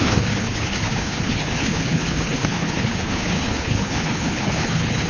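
Steady, fairly quiet outdoor background noise: an even hiss with a high band and a faint low hum, with no distinct event.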